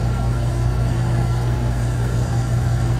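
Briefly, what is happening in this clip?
A steady low hum with a faint even hiss behind it, unchanging throughout.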